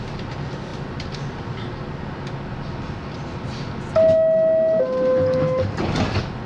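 R62A subway car's door-closing chime, two descending tones about a second in all, sounding about four seconds in over the steady hum of the stopped train. A short burst of noise follows right after the chime.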